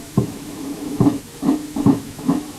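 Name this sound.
drum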